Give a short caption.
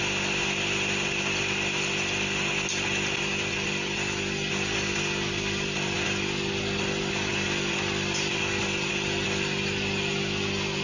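Woodworking saw/planer machine running steadily without cutting, a constant motor hum.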